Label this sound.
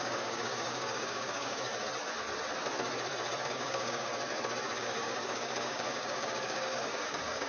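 sewing machine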